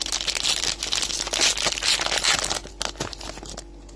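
Foil Pokémon booster pack wrapper crinkling as it is opened, dense crackling that dies down about three seconds in.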